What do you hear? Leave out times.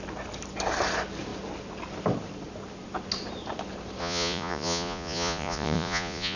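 Two people eating black bean jjapagetti noodles close to the microphone.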